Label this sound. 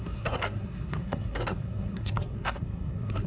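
knife chopping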